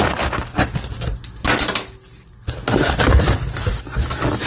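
Packing tape on a cardboard box being slit with a small blade and torn away, with the cardboard rustling and bumping as the flaps are pulled open. There is a brief lull a little after two seconds, and the loudest thumps come about a second later.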